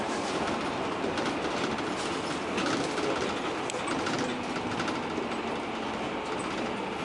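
Cabin noise inside a moving Ikarus city bus: steady engine and road noise, with frequent clatter and rattling from the body and fittings.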